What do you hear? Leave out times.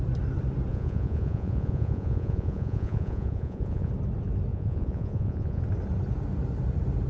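Diesel engine drone and road noise heard inside the cab of a Kenworth T680 semi-truck at highway speed: a steady low hum with tyre noise.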